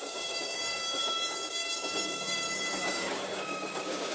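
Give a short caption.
Passenger train running at speed, heard from inside the carriage.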